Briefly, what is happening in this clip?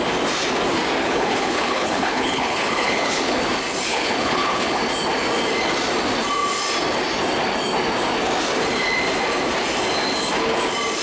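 R142A subway train pulling into an underground station and running along the platform: steady wheel-on-rail noise with short squeals and clicks over the rail joints.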